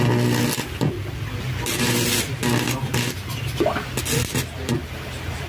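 Electric welding arc from a homemade salt-water welder, crackling and buzzing in irregular bursts as the rod is struck against a steel plate and the arc catches and breaks.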